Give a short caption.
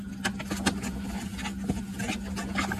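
Disposable wooden chopsticks stirring and lifting noodles in a cup ramen cup, with irregular small clicks and scrapes against the cup. A steady low hum runs underneath.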